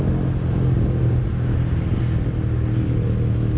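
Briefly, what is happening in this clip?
A motor vehicle's engine running as it drives slowly along a street.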